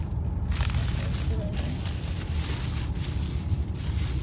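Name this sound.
plastic bag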